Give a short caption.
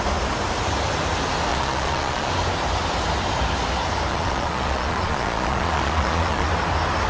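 Steady rumble of distant city traffic that slowly swells and eases, with a faint, rapid, high-pitched pulsing chirp running over it.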